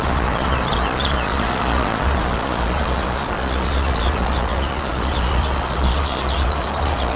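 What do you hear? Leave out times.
Outdoor marsh ambience: a steady low rumble under many faint, short chirps and trills of small birds.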